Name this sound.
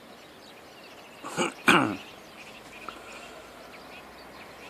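rooster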